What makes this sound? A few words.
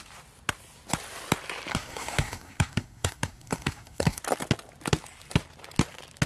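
taps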